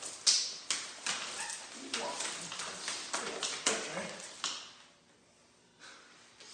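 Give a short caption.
Rapid, irregular slaps and taps of forearms and hands striking and deflecting each other in Wing Chun chi sau (sticky hands) drilling, with cloth rustle.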